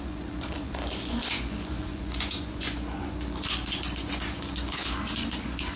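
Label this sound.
scissors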